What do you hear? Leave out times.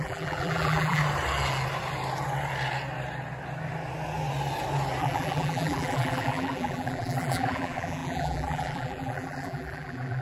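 A pack of Ministox, small Mini-based racing cars, lapping a shale oval with their engines droning together.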